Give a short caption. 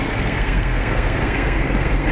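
Steady rumbling ride noise from a bicycle rolling along a wet footpath: tyre noise mixed with wind on the bike-mounted camera's microphone.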